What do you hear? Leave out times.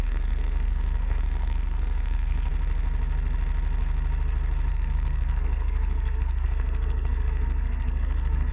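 Off-road kart engine running steadily while driving, its note swelling and easing a little several times over a heavy, constant low rumble.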